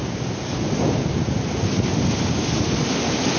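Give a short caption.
Sea surf breaking and washing against a rocky shore, with wind buffeting the microphone.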